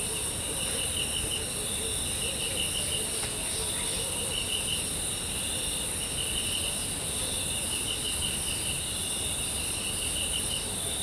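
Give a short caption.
Steady chorus of insects.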